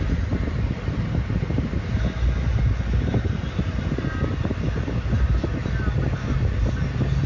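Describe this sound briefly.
Car cabin noise at freeway speed: a steady low rumble of tyres on concrete pavement and the engine, with a rough, uneven texture over it.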